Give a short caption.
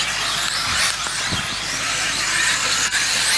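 Several 1/10-scale electric 4WD RC buggies racing together, giving a dense, high-pitched whine of motors and drivetrains that rises and falls with the throttle.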